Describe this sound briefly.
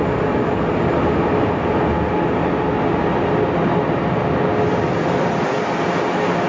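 Chinese passenger train of 25T coaches hauled by an HXD1D electric locomotive approaching and passing close by, with steady loud rolling noise of wheels on rail and a faint steady hum.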